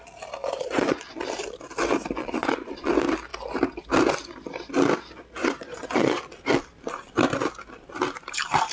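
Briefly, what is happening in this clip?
Frozen ice pieces being bitten and chewed: a quick, irregular run of sharp crunches.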